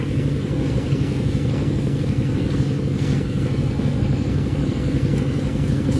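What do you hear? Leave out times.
An engine running steadily at an even pitch, unchanging throughout, with a few faint light clicks on top.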